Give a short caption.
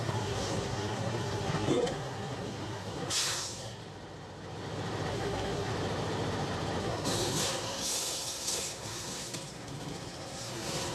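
Diesel locomotives passing at close range, engines running with a low steady drone under wheel and rail noise.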